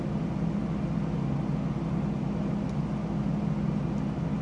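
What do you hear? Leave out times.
Steady low hum.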